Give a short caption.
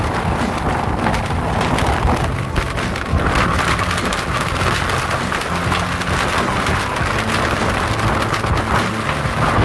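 Strong wind in a mountain blizzard, blowing hard across the microphone.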